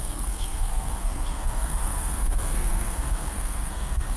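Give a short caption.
Crickets chirring steadily in a high, shimmering band over a low rumble.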